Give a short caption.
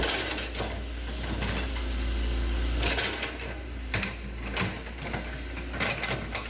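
Hitachi Zaxis 110MF excavator working, its diesel engine running as a steady low rumble under dense, irregular clatter and knocks as the arm and bucket dig in the ditch.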